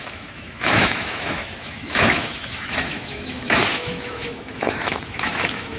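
Long-handled billhook, a blade on a metal pipe, swung into brush and weeds, chopping and swishing through stems and leaves in repeated strokes, about one every second or so, with rustling between them.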